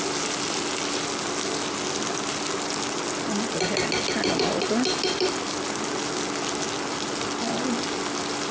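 Asparagus sizzling in melted butter in a frying pan. About three and a half seconds in comes a quick run of about ten sharp, ringing clicks as a metal fork knocks against the pan while spreading the butter.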